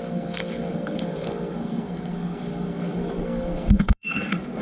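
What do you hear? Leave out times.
Hands working a wiring harness: wires rustling and scraping on a steel bench as plastic wire nuts are twisted on.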